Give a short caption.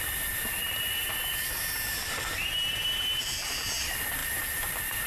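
Tropical forest insects calling.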